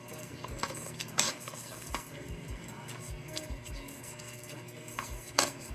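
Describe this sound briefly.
A spoon stirring and turning odong noodles and spinach in a pan, scraping and clacking against the pan, with the food sizzling.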